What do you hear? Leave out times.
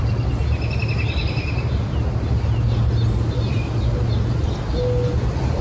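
Outdoor ambience: songbirds calling.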